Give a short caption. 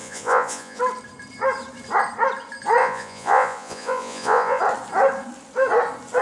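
A pack of hunting dogs baying, many rapid overlapping barks.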